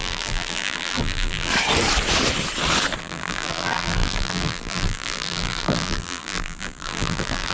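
Plastic tarp rustling and scraping in irregular strokes as it is pulled over and tied to the rim of a small plastic boat.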